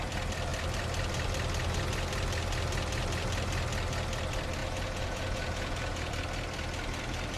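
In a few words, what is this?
car engine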